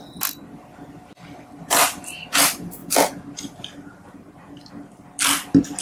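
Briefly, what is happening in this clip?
Blue slime being pressed and kneaded by hand, giving off sharp, irregular pops and clicks as air trapped in it bursts, about eighteen in all, bunched in short runs.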